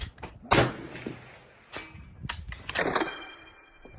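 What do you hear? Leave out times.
Bolt-action rifle fired from a bench rest.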